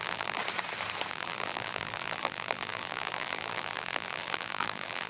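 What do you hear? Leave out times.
Steady rain falling on a tent, a dense patter of close drop taps over an even hiss.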